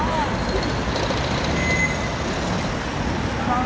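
Street traffic: vehicles passing on the road, a steady rumble of engines and tyres.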